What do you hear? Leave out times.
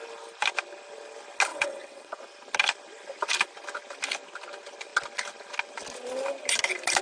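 Steel F-clamps being handled and fitted onto a glued-up wooden box: a scattered series of sharp metal-and-wood clicks and knocks.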